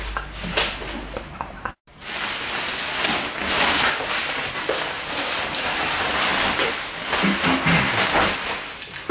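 Rustling of a nylon jacket being handled and pulled on close by, with scattered soft clicks and knocks. It is loudest about three and a half seconds in and follows a short break about one and a half seconds in.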